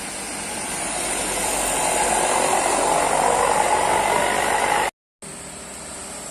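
Tour minibus passing by, its engine and tyres growing louder over about five seconds as it comes close. The sound cuts out completely for a moment just past five seconds, then gives way to a steadier, quieter engine noise.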